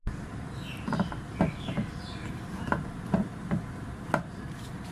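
A hinged flap cut into a plastic tank lid being handled and lifted: about seven sharp, irregular knocks and clicks, with a couple of short squeaks.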